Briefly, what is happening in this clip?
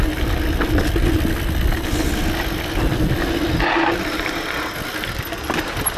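Scott Genius mountain bike running fast down a dry dirt singletrack: knobby tyres rolling on dirt under a low rumble, with a steady hum and a few sharp knocks and rattles as the bike hits bumps.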